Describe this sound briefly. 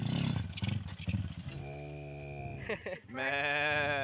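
Off-road motorcycle engines revving hard on a steep dirt hill climb, pitch rising and falling with the throttle.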